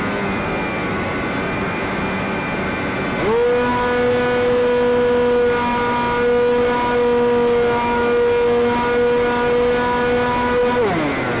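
Hobbyzone Stratocam's electric motor and propeller, heard from the onboard camera over rushing air. It whines at a lower pitch at first. About three seconds in it rises sharply to a steady higher whine as the throttle opens, then glides back down near the end as the throttle is pulled back.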